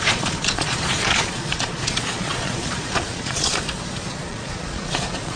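Paper rustling as sheets and the pages of a spiral-bound presentation book are handled and leafed through: a series of short, irregular rustles.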